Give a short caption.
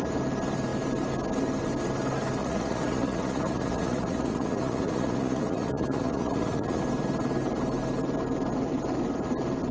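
Airbus H125 helicopter's turbine and rotor running steadily, heard from on board.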